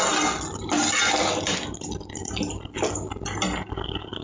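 Metal spoon stirring and scraping chicken masala in an aluminium kadai, with several strokes in the first two seconds and then quieter scrapes. The moist masala, wet with juices released in frying, squelches under the spoon.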